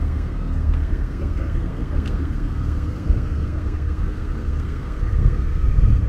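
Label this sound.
traffic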